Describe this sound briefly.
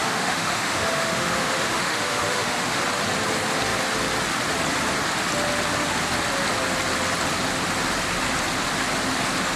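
Small mountain stream rushing over rocks and little cascades: a steady, even rush of water.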